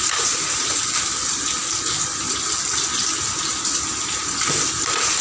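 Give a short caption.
Spiced water for chicken biryani boiling in a pot, a steady bubbling hiss, with a few short knocks of a spoon against the pot as it is stirred.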